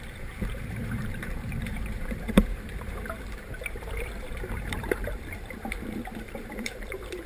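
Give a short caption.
Muffled rush of water heard through the waterproof housing of a camera mounted on a speargun.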